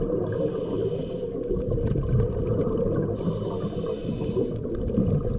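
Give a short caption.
Underwater sound of a scuba diver breathing through a regulator.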